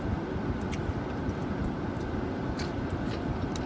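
Steady low rumble of a car's interior, with several faint light clicks scattered through it.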